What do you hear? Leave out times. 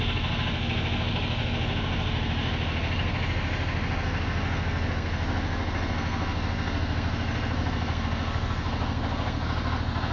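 Steady mechanical hum, like an engine running at idle, with a constant low drone underneath.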